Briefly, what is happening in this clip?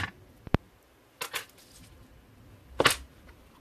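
Irregular clicks and light knocks of small copper pieces (a coil of copper wire, copper rings, a solder spool) being handled, picked up and set down on a tray.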